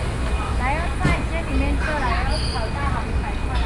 Miaoqian Rd., Qijin Dist. - walking on the Road
Hot weather, Many tourists, Various shops voices, Traffic Sound
Kaohsiung City, Taiwan, May 2014